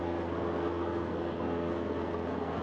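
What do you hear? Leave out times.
Cessna 150's Continental O-200 four-cylinder engine and propeller droning steadily in flight.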